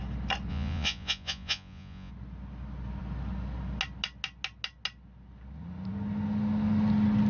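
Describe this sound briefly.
A magnet tapping and clicking against the rim of an enamel bowl in quick groups of sharp clicks while black sand is cleaned out of dried gold concentrate.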